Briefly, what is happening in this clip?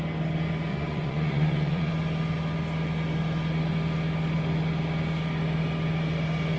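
Kubota tracked rice combine harvester's diesel engine running steadily with a constant hum as the machine crawls through mud.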